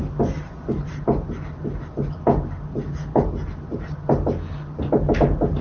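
Dry-erase marker writing on a whiteboard: a run of short, irregular squeaks and scrapes of the pen strokes.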